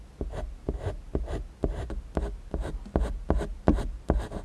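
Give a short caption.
Colored pencil scratching on paper in quick, repeated short strokes.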